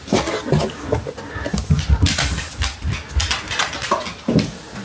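A Belgian Shepherd's (Groenendael's) claws and paws tapping on a wooden floor as it walks, in faint, irregular light clicks, mixed with a person's footsteps.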